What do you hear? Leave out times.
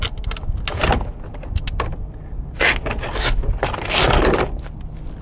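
A claw hammer knocking and prying at an old eaves protector tray along the roof edge, with clicks, clatters and a few longer scraping, rattling spells as the strip is worked loose and lifted off.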